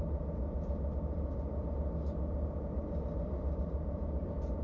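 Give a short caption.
Diesel railcar running along the line, heard from the driver's cab: a steady low drone of engine and running gear.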